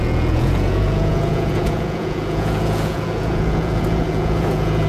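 Kubota tractor's diesel engine running steadily, its note stepping up slightly about half a second in.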